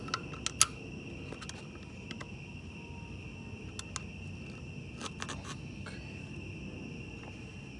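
A few light, sharp metallic clicks of a screwdriver and small bolt knocking against metal under the car, the loudest about half a second in, over a steady high-pitched tone and low background hum.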